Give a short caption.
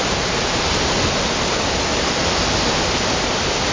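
Steady, even rush of a waterfall and the river running over boulders below it.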